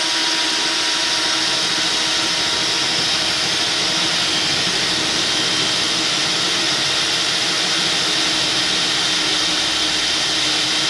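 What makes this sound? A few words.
cordless drill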